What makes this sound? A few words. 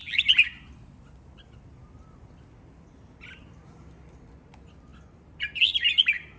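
bulbul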